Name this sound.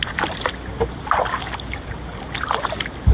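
water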